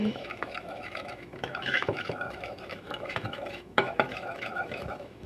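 Metal spoon stirring a dry mix of crushed Goldfish crackers, flour and garlic powder in a bowl, scraping and clinking irregularly against the side, with one sharper clink about four seconds in.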